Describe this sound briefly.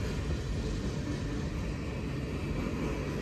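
Empty steel coal hopper cars rolling past on the rails, a steady rumble with wheels clicking over rail joints.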